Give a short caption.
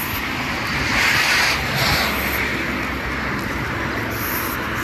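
Outdoor city street ambience: a steady distant traffic rumble.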